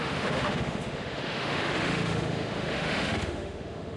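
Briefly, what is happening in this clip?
Motorbike passing on the road.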